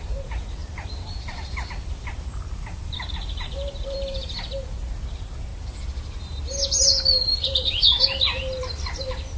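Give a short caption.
Outdoor ambience of birds chirping and calling over a steady low rumble.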